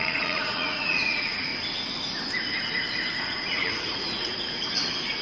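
Birds chirping and whistling over a steady background of insect chirring, with a rapid trill near the start and a falling whistle about one and a half seconds in.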